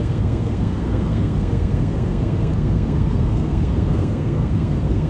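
Airliner cabin noise heard from a window seat: a steady, loud low noise of the jet engines and the air rushing past the fuselage.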